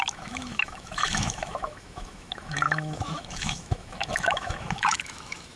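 Pool water splashing and dripping in short, irregular bursts close to the microphone.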